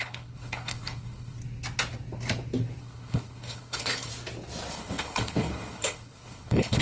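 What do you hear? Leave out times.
Scattered clicks and knocks of things being handled on a desk.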